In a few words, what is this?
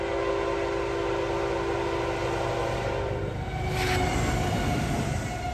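freight train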